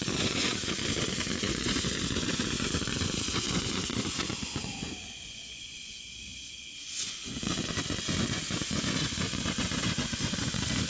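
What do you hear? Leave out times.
Cutting Edge "Aloha Time" 200-gram firework fountain spraying sparks with a steady crackling hiss.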